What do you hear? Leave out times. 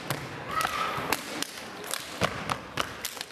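Step team stepping: a fast, uneven run of sharp foot stomps, hand claps and body slaps, with a couple of short shouts in between.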